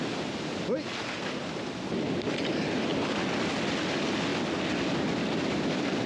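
Surf breaking and washing up a sand beach in a steady rush, with wind buffeting the microphone. A short rising note comes about half a second in.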